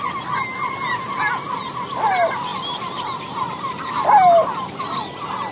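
A flock of migrating birds calling: many short calls overlap throughout, with a few louder downward-slurring calls, the loudest about three and a half seconds in.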